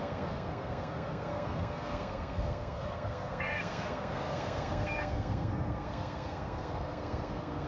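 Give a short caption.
Steady rumble of road traffic.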